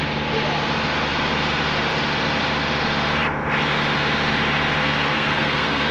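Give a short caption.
Motorboat under way: a steady engine hum under the rushing and churning of water along the hull and wake.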